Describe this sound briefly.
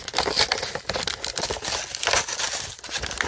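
Toy packaging being opened by hand: plastic and cardboard crinkling and tearing, with many sharp, irregular crackles and snaps.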